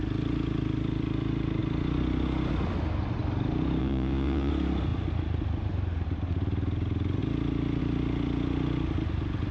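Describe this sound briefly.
ATV engine running.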